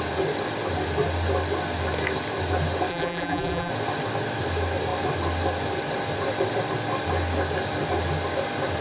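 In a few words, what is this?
machine hum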